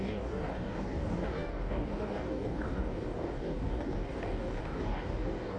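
Steady running noise of the Amtrak Capitol Limited passenger train rolling along the track, heard from inside the passenger car, with occasional light clicks.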